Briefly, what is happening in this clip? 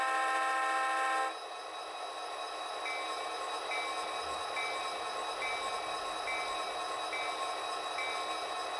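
Sound-equipped HO scale SD40-2 model locomotive playing diesel sounds from its SoundTraxx Econami decoder through small sugar-cube speakers.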